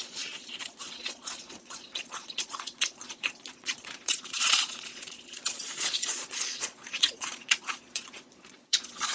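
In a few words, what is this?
chewing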